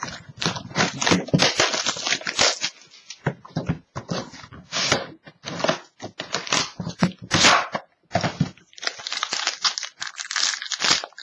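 Sealed cardboard trading-card box being torn open at its seal stickers and slid apart, then the pack inside pulled out in its wrapper, giving a run of irregular ripping, scraping and crinkling noises.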